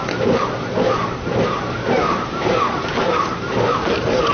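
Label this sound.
robot dog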